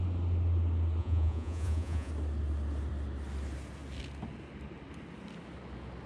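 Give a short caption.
Electric bow-mounted trolling motor humming steadily.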